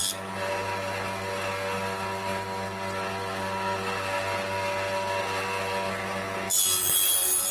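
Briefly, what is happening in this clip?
Small benchtop table saw running steadily, its blade cutting angled notches into thin kumiko strips on a sled in short bursts.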